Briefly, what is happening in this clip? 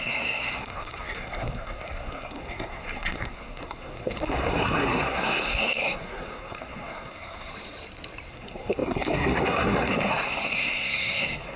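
Scuba diver's breathing through a regulator, heard underwater on a GoPro in its housing.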